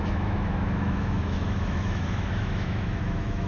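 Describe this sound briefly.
Car engine running steadily.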